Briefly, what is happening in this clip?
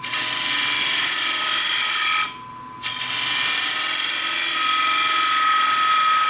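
Turning tool taking a light facing cut across a spinning wooden plate blank on a lathe: a steady hissing scrape of the cut.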